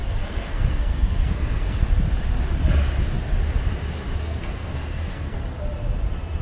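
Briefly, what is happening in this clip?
Steady low rumble of vehicle noise with a general street hum, with no single event standing out.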